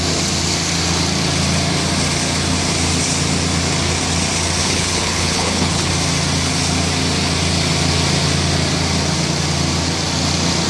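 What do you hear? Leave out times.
Small petrol engines of power trowels running steadily at constant speed: a ride-on twin-rotor trowel and a walk-behind trowel finishing a fresh concrete slab.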